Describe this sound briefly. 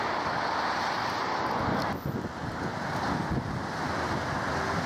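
Busy street traffic: cars and vans passing alongside tram tracks.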